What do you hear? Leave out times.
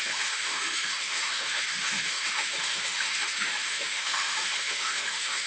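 A steady, even hiss like running water, with no distinct events.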